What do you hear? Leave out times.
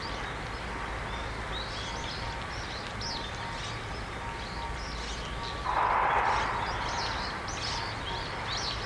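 Many small birds chirping and singing over a steady distant background hum.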